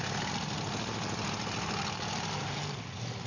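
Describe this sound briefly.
Monster truck engines running.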